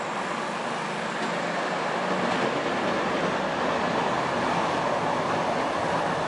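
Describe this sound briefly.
Long container freight trains running over slab track at speed, the wagon wheels clattering over the rail joints.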